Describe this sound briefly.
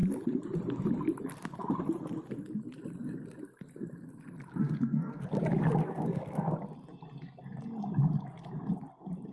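Underwater ambience of irregular low gurgling and bubbling, with a few louder watery swells along the way.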